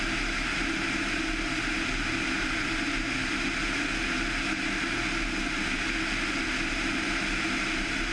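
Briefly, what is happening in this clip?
Van's RV-7's 200 hp Lycoming IO-360-A1A four-cylinder engine and propeller running in flight, a loud, steady drone that holds constant throughout.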